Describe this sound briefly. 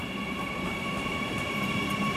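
DB class 147 (Bombardier TRAXX AC3) electric locomotive hauling an IC2 double-deck intercity train out of the station past the listener.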